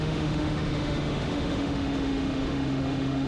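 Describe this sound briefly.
Kawasaki Ninja 1000 inline-four motorcycle engine running at cruising speed under loud wind rush on the microphone.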